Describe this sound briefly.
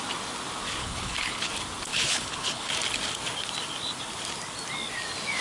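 Wood campfire crackling.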